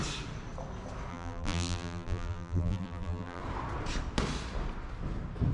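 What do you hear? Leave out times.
Boxing sparring: gloved punches landing on gloves and headgear as repeated dull thuds, with several sharper slaps or hissing bursts spread through the exchange.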